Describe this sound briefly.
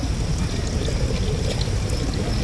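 Water poured in a steady stream from a metal pitcher onto a person's hands, splashing and trickling into a metal pail below. A steady high insect chirring runs underneath.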